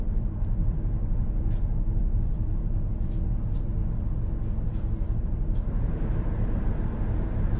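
Hino Blue Ribbon City city bus (KL-HU2PREA) heard from inside the cabin: its six-cylinder diesel engine running with a steady low hum. A few faint ticks and rattles come now and then. About six seconds in, the steady engine tone fades into a broader rumble.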